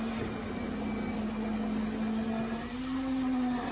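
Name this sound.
machinery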